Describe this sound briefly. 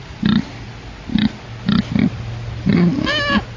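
Hungry kunekune pigs grunting in many short bursts at close range, with a couple of higher, wavering calls.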